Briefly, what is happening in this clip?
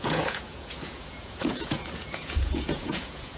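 Scissors cutting packing tape on a cardboard box.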